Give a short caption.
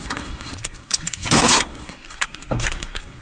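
Irregular knocks, thuds and clatter, coming in uneven clusters.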